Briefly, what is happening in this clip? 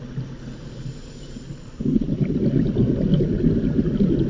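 Scuba breathing heard underwater through a camera housing.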